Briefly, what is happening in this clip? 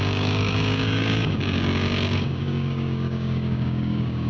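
Moto Guzzi V7's air-cooled V-twin engine at track speed, its revs rising and falling again and again through acceleration, braking and gear changes, with wind rushing over the bike-mounted camera.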